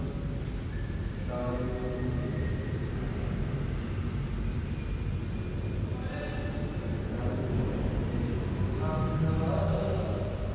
Shiva Temple, Nakasero Hill, Kampala, Uganda - Morning offerings...
The early morning hum of Kampala resonates in the dome of the temple, the city market is buzzing in the streets all around, but here inside, the priest is following his routine of morning offerings and prayers… people are dropping in on the way to work, or to the market, walk around from altar to altar, praying, bringing food offerings, ringing a bell at each altar…
11 July, 07:10